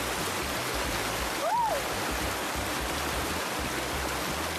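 Shallow rocky creek running over stones, a steady rush of water. About two seconds in, a brief high cry rises and falls once over it.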